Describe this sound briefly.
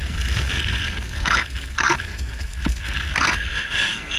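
Wind buffeting an action camera's microphone.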